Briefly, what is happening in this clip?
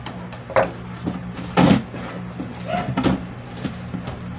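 Cardboard box being opened with a knife: packing tape sliced and cardboard flaps pulled apart, a run of sharp scrapes and rips.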